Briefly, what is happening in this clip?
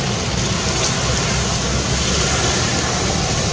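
Steady outdoor background noise: a loud, fluctuating low rumble with an even hiss over it, and no clear monkey calls.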